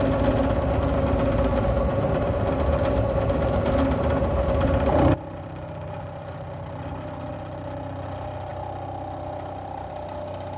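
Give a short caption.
Milling machine cutter running at 900 RPM, cutting a gear tooth space into a hardened EN25 alloy steel shaft in a heavy single pass.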